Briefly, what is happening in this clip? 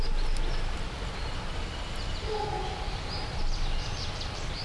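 Small birds chirping in short scattered high notes.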